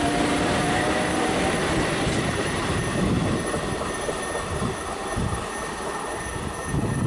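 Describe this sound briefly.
ICF Medha three-phase EMU running past.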